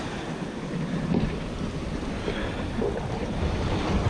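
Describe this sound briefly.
Sea surf washing against shoreline rocks, with wind buffeting the microphone.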